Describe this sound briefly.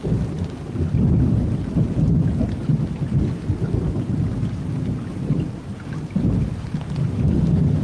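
Wind buffeting the microphone.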